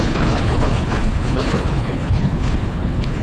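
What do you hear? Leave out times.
A JR Freight container train rolling past the platform: a steady rumble of the wagons, with scattered clicks as the wheels cross rail joints.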